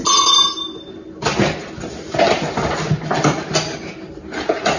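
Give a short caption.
Flour being scooped from a paper bag with a metal cup over a stainless steel mixing bowl.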